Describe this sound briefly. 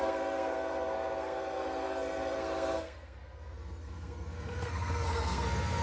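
Diesel freight locomotive's air horn sounding for a grade crossing: a long blast, a short blast and another long blast, several tones at once.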